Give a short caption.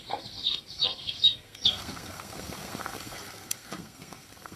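A metal spoon scraping round a metal karahi as thick curry masala is stirred.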